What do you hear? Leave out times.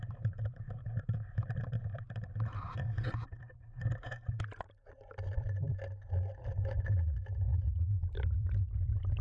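Muffled low rumble with scraping knocks, picked up by a GoPro sealed in its waterproof housing on a cod jigger as it goes over the side and is jigged underwater.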